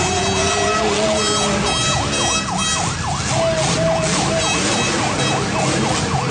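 The engines of several compact demolition derby cars revving hard over one another, their pitches rising and falling quickly and again and again, over a heavy low rumble.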